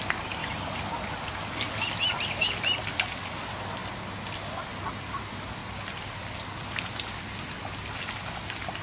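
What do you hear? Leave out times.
Mute swans and mallards feeding on the water.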